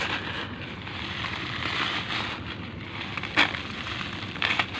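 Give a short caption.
A dry concrete cake of cement and sand being crumbled by hand, its grit and powder pouring onto a heap on a plastic sheet. It makes a continuous gritty crackle.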